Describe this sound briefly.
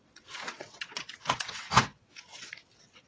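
A taped cardboard parcel being torn open and its wrapping crinkled by hand.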